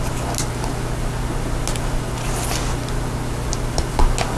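Scattered clicks of a metal pin being pushed into a plastic solderless breadboard's holes to force a metal contact strip out of the back, with three clicks close together near the end. A steady low hum runs underneath.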